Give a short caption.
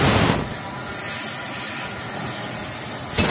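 Han's Laser P6018D laser tube cutter cutting holes in a long hollow tube: a steady hiss.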